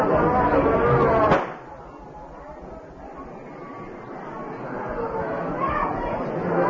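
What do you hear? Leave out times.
Crowd of men's voices, many speaking at once.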